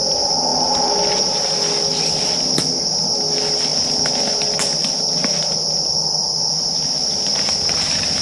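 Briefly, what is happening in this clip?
Insects droning steadily at a high, even pitch.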